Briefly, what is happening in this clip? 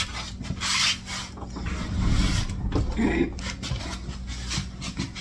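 Rustling, shuffling and light knocks as things on a wooden table are handled and moved, over a low steady hum.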